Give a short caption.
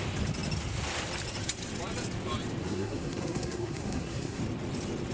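Flight-deck noise of a McDonnell Douglas MD-11F freighter on its landing roll.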